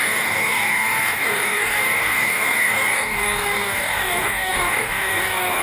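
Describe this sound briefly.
Race motorcycle engine heard onboard at racing speed.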